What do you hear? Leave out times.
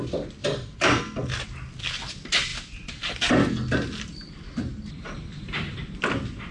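Metal clanks and knocks as the pumping unit's saddle bearing is worked into place.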